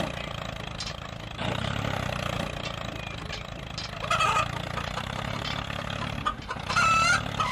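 A chicken clucking a few short times, mostly in the second half, over a low, steady tractor-engine rumble that swells and eases.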